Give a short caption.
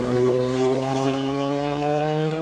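Endurance race cars accelerating along the circuit, engines rising in pitch through gear after gear, several cars overlapping one after another.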